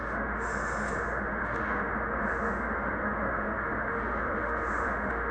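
Drake R-4B shortwave receiver's speaker giving a steady hiss of band noise, cut off sharply above the narrow receive passband, with a low hum beneath it and no station audible.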